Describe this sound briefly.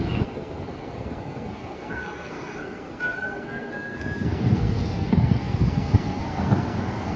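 R46 subway train running along the platform.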